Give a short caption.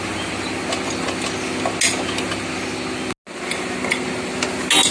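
Wrench and steel bar clinking against the primary sprocket and clutch of a JAWA motorcycle engine as the sprocket nut is tightened: irregular sharp metal clinks over a steady low hum.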